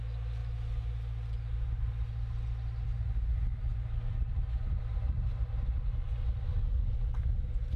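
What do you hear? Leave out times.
John Deere four-cylinder turbodiesel, heard from about a quarter mile away, running steadily under load as it drives a 1200 gpm center-pivot irrigation pump at 40–45 psi. It makes a constant low drone with a steady whine above it.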